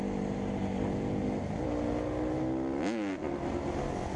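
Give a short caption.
Dirt bike engine running close to a helmet camera, its revs climbing and falling as the rider accelerates and shifts.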